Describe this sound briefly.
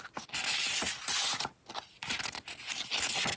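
Sheets of assorted printed paper being leafed through and shuffled by hand: crisp rustles and slides of paper against paper, in short irregular runs with brief pauses.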